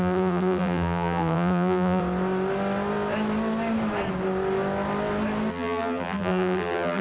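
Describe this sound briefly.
Rally car engine heard from inside the cockpit at speed, running hard with its pitch rising and dropping several times, over road and tyre noise.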